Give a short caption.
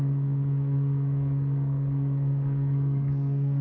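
BMW 435i's turbocharged inline-six (N55), heard from inside the cabin.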